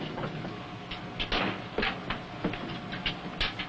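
Scattered metallic knocks and clanks, about half a dozen, over a steady low machinery hum inside a submarine compartment.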